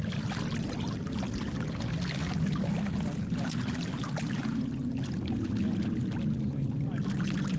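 Small waves lapping and trickling over a pebble shore, with fine crackling splashes over a steady low rumble.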